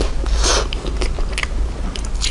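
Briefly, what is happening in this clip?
Close-up crunching and biting of frozen basil-seed ice eaten off a spoon: a run of sharp, separate crunches and crackles.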